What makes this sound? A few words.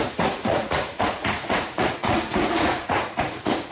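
footsteps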